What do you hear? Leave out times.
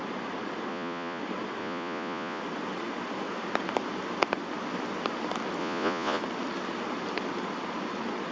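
Steady hiss of rain falling on the tree canopy.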